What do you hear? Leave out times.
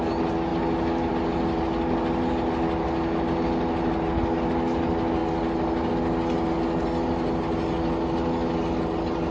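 Diesel engine of a mobile crane idling steadily, an even mechanical drone with a constant pitch.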